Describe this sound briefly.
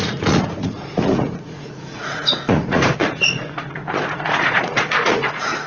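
Frantic rummaging through a room: sheets of paper rustling and being flung about, among a string of irregular knocks and bangs.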